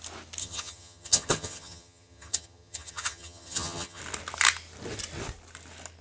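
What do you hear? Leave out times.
Hands handling small plastic toy props: scattered irregular clicks and crinkly rustling.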